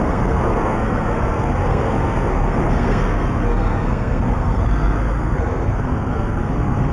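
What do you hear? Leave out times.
Motorcycle riding in city traffic.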